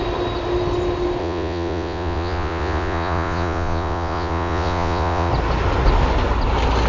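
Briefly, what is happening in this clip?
Twin jet engines of a Boeing 767-300F freighter running at taxi power.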